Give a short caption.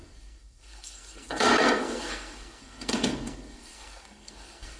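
A cabinet or drawer being handled: four knocks and bangs.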